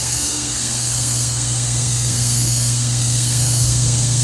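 Steady background hiss with a low, steady hum underneath and no distinct events: room and recording noise.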